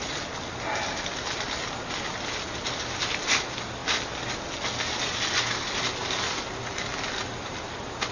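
Thin plastic bag crinkling and rustling as a small compressor-pump part is unwrapped by hand, with a few sharp clicks of the part and packing being handled.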